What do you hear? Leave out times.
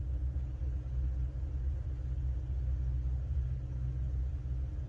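Birchwood 22 river cruiser's engine running steadily under way at cruising speed, heard from inside the cabin: an even low drone with a steady hum above it.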